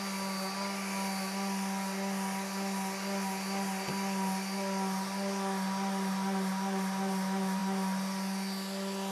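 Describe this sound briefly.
Worx WX822 cordless detail sander, with its brushed motor, running continuously with a coarse P40 pad as it sands wood. It makes a steady, even hum that holds one pitch.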